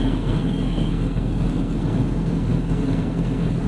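Steady low rumble of engine and tyre noise from a car driving along a road, with a faint thin whine during the first second.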